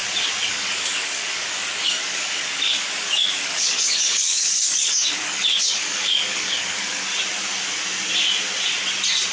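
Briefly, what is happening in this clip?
Many small caged parrots chirping, with short high chirps overlapping throughout over a steady low hum.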